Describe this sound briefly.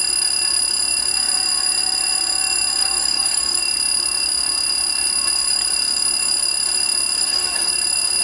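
Steel rails ringing ahead of an approaching train.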